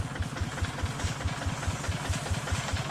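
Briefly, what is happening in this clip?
Two-wheel walking tractor's single-cylinder diesel engine idling with a steady, even chugging.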